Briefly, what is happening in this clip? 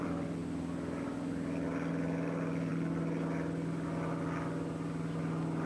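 Propeller aircraft passing overhead.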